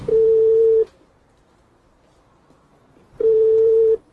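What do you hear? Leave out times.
Telephone ringing tone (ringback) from a phone handset, the call ringing and not yet answered.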